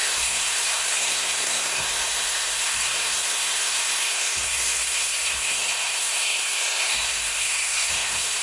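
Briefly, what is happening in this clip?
Corded circular saw running and cutting through a thin white wall panel in one long, steady pass.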